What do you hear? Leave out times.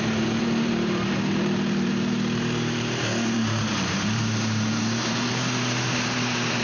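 Diesel engine of a John Deere 4020 Super Farm pulling tractor running flat out under load as it drags the sled down the track.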